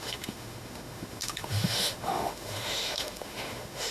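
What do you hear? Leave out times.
Close-miked eating sounds of people eating rice and chicken curry with their hands: wet chewing and lip-smacking clicks scattered throughout, with squishy mixing of the food.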